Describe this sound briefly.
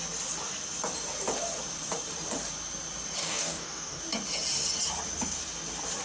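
A metal spoon stirring thickening milk in a steel saucepan, scraping and clinking against the pan at irregular intervals.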